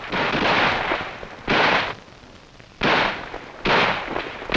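Gunfire: a rush of noise through the first second or so, then four sharp, loud shots at uneven gaps of about a second, each trailing off.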